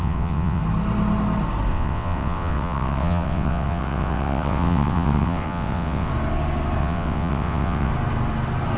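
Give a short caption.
John Deere 6930 tractor's six-cylinder diesel engine running steadily while pulling a Väderstad Cultus 350 cultivator.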